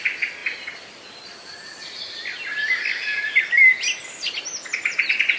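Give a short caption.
Several forest birds singing, with overlapping whistled phrases, chirps and rapid trills.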